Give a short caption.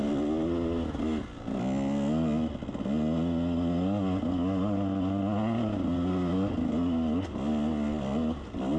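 Two-stroke dirt bike engine being ridden hard on a trail.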